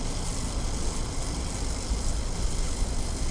Via Nenni Pietro, Forte dei Marmi LU, Italia - Electric line noise in a wet day
Noise of the electric high-tension line over the school in a wet day, Caranna, Forte dei Marmi, Versilia, Italy
Recorded with a Tascam DR-05 V.2